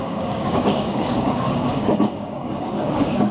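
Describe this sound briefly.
Single-car JR West 125 series electric train running along the track, heard from inside the car.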